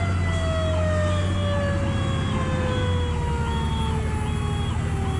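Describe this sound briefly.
Fire truck siren winding down.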